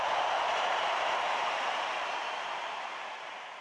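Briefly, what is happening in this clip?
A loud, steady rushing noise, like static.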